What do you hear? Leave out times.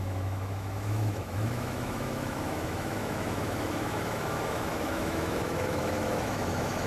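1968 International Harvester 1100D pickup with its 345 V8 and automatic transmission, driving, heard from inside the cab.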